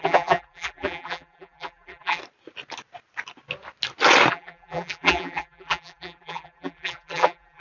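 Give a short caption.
Close-miked eating of pakhala bhat (fermented rice soaked in water) with tomato chutney: irregular chewing and mouth sounds, mixed with fingers working the wet rice in a steel bowl.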